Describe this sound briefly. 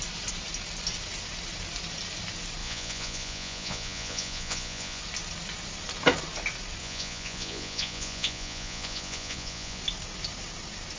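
Finely chopped onion sizzling in a spoonful of hot oil in a steel kadai: a steady hiss dotted with small crackles.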